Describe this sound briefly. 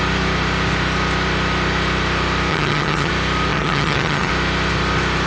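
Portable generator engine running steadily under load while it powers the house, with the HVAC just switched on.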